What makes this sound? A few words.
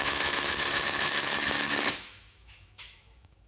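impact driver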